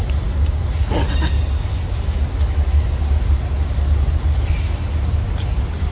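Steady insect chorus, a continuous high trilling in two pitches, over a constant low rumble, with one short sound about a second in.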